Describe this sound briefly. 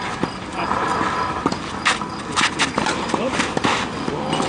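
Tennis rally on a clay court: sharp pops of the ball coming off the rackets, singly and in quick pairs.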